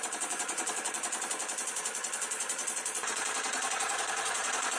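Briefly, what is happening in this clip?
Fly cutter on a Sieg X2.7L mini mill taking a facing cut across grey cast iron, the spindle running with a rapid, even pulsing.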